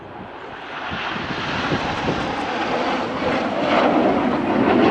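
Jet noise from a formation of BAE Hawk T1 jets, each with a single Rolls-Royce Turbomeca Adour turbofan, flying by in line astern. It is a rushing noise that grows louder over the first two seconds and is loudest near the end.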